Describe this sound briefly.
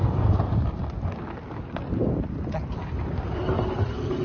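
A Ford Mustang convertible accelerating hard away, its engine revving in several rising sweeps, with tyres skidding and squealing.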